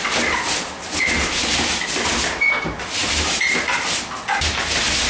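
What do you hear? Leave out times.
Paint roller on an extension pole being rolled over a wall: repeated swishing strokes of the wet roller, with several short high squeaks.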